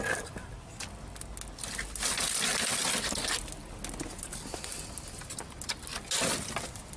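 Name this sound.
leaves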